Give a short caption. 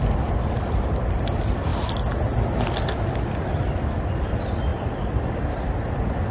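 Insects trilling in one steady high-pitched note, over an even low rush from the creek and wind.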